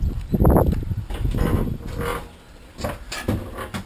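Bumps and handling noise as someone steps into a plastic portable toilet cabin: two heavy knocks in the first second, then quieter movement with a few short clicks near the end.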